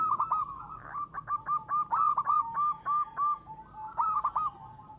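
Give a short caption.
Zebra dove (perkutut) calling.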